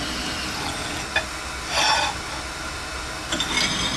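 Drill press running with a steady motor hum as its twist drill cuts into an aluminium bar. A brief louder scraping burst comes about two seconds in, with lighter ones near the end.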